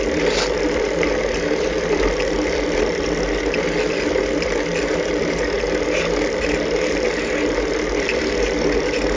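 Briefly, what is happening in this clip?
Steady riding noise from a road bike climbing slowly, picked up by a camera mounted on the bike: a constant hum of tyres and drivetrain with scattered light ticks and rattles.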